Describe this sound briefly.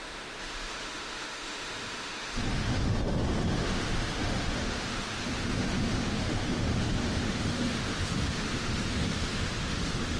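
Steady rain falling.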